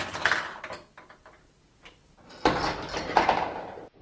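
LEGO rock-drop trap being worked: plastic clatter of the lever mechanism and chain as the hanging rock drops, in two bursts about two and a half seconds apart, the second cutting off suddenly.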